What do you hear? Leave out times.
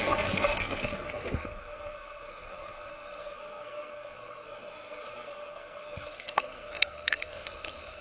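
Water churning and bubbling around a swimmer as heard from underwater, in several long louder stretches during strokes and wall turns, with quieter stretches between them.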